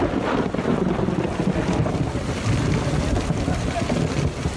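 Heavy storm rain falling on pavement, with strong gusting wind buffeting the microphone in an irregular low rumble.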